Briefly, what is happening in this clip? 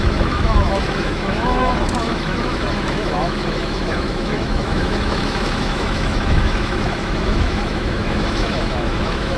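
Steady, distant running of a heavy tracked rocket launcher's engine, heard outdoors, with faint voices too far off to make out.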